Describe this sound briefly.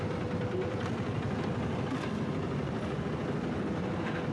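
Steady roar of a gas burner under a wok of oil, with bajjis frying in it, and a few light clinks of metal utensils.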